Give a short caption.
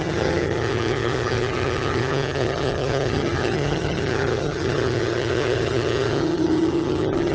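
SSR 125cc pit bike's single-cylinder four-stroke engine running hard under way. The revs climb and drop again and again as the throttle is worked.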